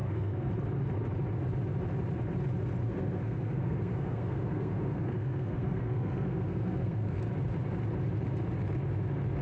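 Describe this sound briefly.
Steady road noise and engine rumble heard inside a car's cabin while driving at highway speed, a low, even drone that does not change.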